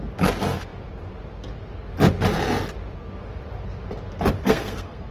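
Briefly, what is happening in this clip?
Cordless power tool with a 10 mm socket backing out bolts from a car door frame.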